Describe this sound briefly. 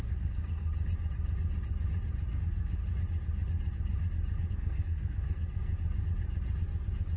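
The 1978 Chevrolet C10's 350 small-block V8 on a cold start after sitting for months.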